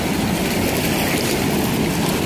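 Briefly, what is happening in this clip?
Steady rush of flowing water at a river weir, even and unbroken, with a few faint clicks over it.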